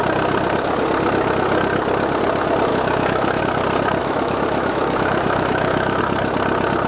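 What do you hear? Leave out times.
International Harvester TD-40 TracTracTor crawler's diesel engine running steadily under load while pulling a plow.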